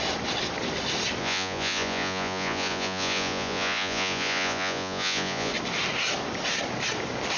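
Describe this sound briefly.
Paper towel wiped lightly over a varnished, painted woodcarving: soft rubbing with many irregular small ticks.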